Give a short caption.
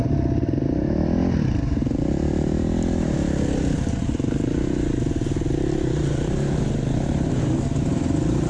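KTM EXC-F four-stroke enduro bike engine heard from on board while riding a wooded trail. The engine runs loud and steady, its revs rising and falling continually with throttle and gear changes.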